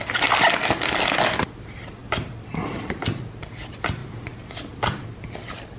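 Foil booster-pack wrapper crinkling and tearing for about two seconds, then soft, scattered flicks of trading cards being slid one behind another in the hands.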